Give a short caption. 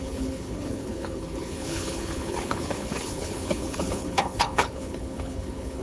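Food sizzling in a wok as it is stir-fried with a metal ladle over an open fire: a steady hiss.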